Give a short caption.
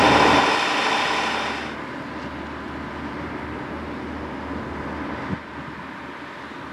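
Railway snow-removal train working close by.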